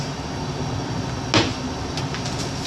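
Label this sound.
kitchen knife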